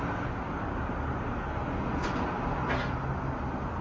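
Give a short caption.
Steady low rumble of background road-traffic noise.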